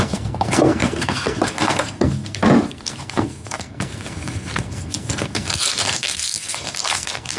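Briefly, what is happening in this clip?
Foil Pokémon card booster pack wrappers being torn open and crinkled by hand.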